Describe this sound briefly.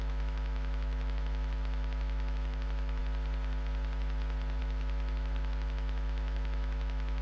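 Steady electrical mains hum, a deep drone with many evenly spaced overtones, over a faint hiss.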